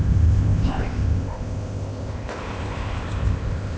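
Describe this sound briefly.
Outdoor car park ambience.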